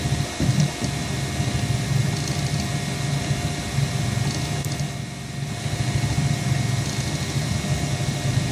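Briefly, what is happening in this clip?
Self-built delta 3D printer running a print: a steady mechanical hum from its stepper motors and cooling fan.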